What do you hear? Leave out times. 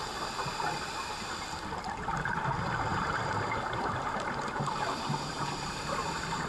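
Underwater reef ambience heard through a camera's waterproof housing: a steady crackling hiss.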